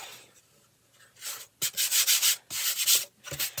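Wooden sign frame being shifted and slid across a tabletop: several short scraping rubs with a couple of light knocks, starting a little over a second in.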